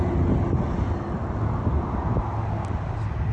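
Outdoor road noise: a steady low rumble and hiss of wind and passing traffic, with a couple of faint clicks.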